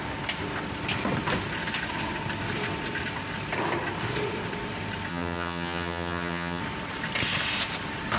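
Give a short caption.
Pneumatic battery leak tester working on an assembly line.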